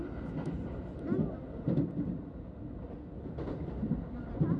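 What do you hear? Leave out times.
Kintetsu Nara Line commuter train running, heard from inside the carriage: a steady low rumble of wheels on the rails.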